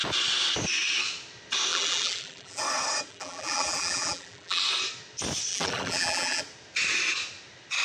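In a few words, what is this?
air blow gun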